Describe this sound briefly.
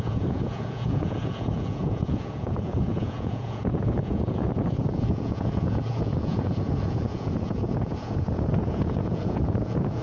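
Diesel-hauled express train running at speed, heard from on board: a steady rumble of the coach on the track with wind buffeting the microphone.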